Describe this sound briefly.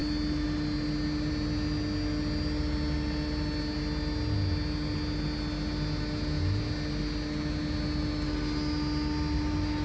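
Chencan CC-M1325A CNC router's spindle whining at a steady pitch as its bit cuts into a wooden board, with continuous cutting noise.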